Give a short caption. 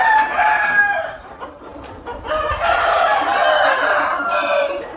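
Caged game roosters of the aseel/shamo type crowing: two long crows.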